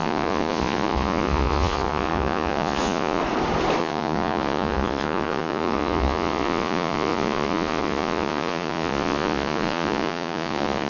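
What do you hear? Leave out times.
Steady rush of a shallow, stony river running over rocks, with gusty wind rumbling on the microphone.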